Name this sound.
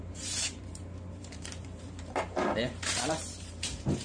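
knife cutting paper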